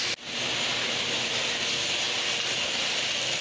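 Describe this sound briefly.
Paper bag factory machinery running.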